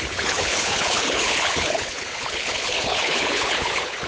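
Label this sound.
sea waves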